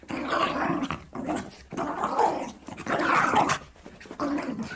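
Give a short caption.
Dogs barking in repeated runs of short barks.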